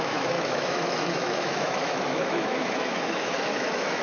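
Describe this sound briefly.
Busy exhibition-hall din: indistinct crowd chatter mixed with the steady running of RC model machinery, at a constant level.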